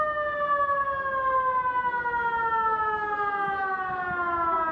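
Outdoor warning siren sounding for a fire-evacuation drill: one loud, steady wail that begins abruptly and slowly falls in pitch as it winds down.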